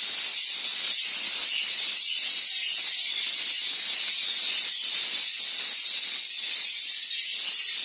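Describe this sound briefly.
Swiftlet calls: a rapid, continuous high-pitched twittering of many short repeated chirps, heard inside a swiftlet nest house.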